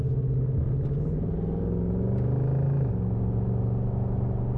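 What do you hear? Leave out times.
Pickup truck's engine and road noise heard from inside the cab while driving.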